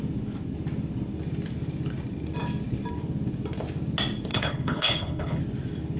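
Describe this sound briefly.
Metal spoon clinking against a dish while scooping sliced apple filling.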